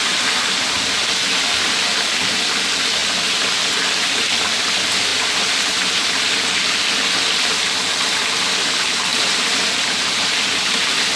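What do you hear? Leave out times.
Pieces of pla som (fermented mrigal fish) deep-frying in a wok of hot oil: a steady, even crackling sizzle.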